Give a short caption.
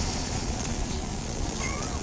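A few faint, short mews from young kittens at play, over a steady low hum and hiss.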